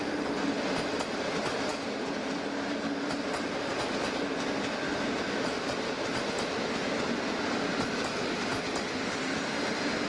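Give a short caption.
Locomotive-hauled passenger train, an EP09 and an EP07 electric locomotive pulling a rake of coaches, rolling steadily past, its wheels clicking over the rail joints.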